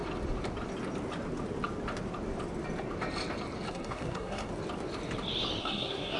stormy day (force 7-8), wind blows through the riggings of the ships
the city, the country & me: june 13, 2013
Woudsend, The Netherlands